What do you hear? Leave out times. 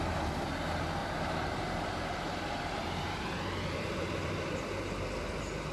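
Diesel engine of a Garuda Mas intercity bus pulling past close by and driving away, a steady low rumble with road noise.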